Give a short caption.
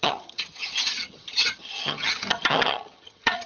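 Masons' steel trowels scraping through mortar and knocking against a metal mortar pan and bricks, in irregular strokes with sharp clinks.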